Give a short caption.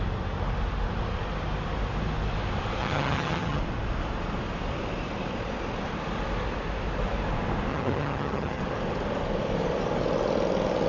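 Steady rumble of road traffic on a city street, with vehicles running past.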